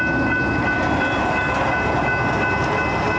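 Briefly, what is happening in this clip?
Railroad crossing warning bells ringing steadily over a continuous background rumble as a Sounder commuter train approaches.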